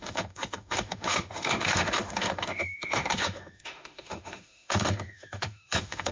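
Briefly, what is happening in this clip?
Rusty steel hand tools (combination squares, a ball peen hammer) knocking and clinking against each other and a plastic tub as they are shifted around in a bath of rust-remover liquid.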